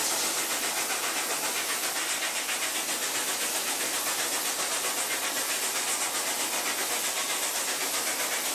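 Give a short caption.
Steady cab noise of Norfolk & Western Class J No. 611, a 4-8-4 steam locomotive, running at speed: an even rush of steam hiss and running-train sound.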